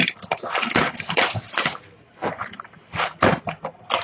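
Plastic shrink wrap crinkling and tearing as it is stripped off a cardboard trading-card hobby box, with scrapes and taps of the box being handled. A quieter gap about two seconds in, then more crackling and scraping.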